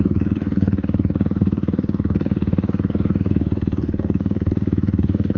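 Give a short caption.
Dirt bike engine coming off the throttle.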